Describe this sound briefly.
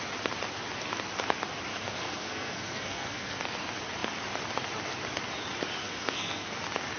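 Steady rain falling on wet ground and puddles, with many individual drops pattering close by at irregular intervals.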